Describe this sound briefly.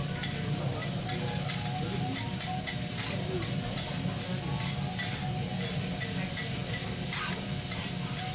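Food sizzling steadily on a teppanyaki iron griddle, with scattered short clicks.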